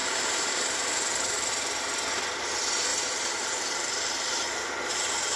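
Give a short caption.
Wood lathe running while a hand-held turning chisel cuts a spinning wooden blank: a steady scraping hiss of the cut over the lathe motor's hum.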